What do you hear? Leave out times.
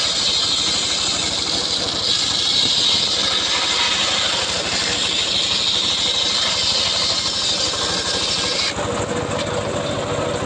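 Homemade circular sawbench running steadily on its drive engine while the large blade rips a wooden plank lengthwise. Two long cuts add a loud, high hissing cutting noise.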